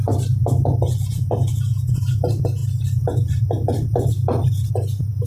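Marker pen writing on a whiteboard: a run of short, separate strokes at an uneven pace, two or three a second, over a low steady hum.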